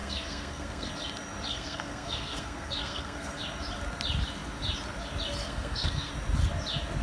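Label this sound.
bird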